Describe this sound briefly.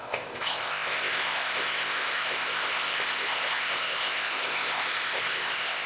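Automatic paste filling and sealing sachet packing machine running: fast, even mechanical clicking and clatter from its moving parts.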